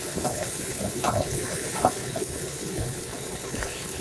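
Wild rice sizzling as it is sautéed with onions in a pan, being stirred, with scattered scrapes and taps of the utensil against the pan. The rice is at the toasting stage, nearly translucent, before hot water is added.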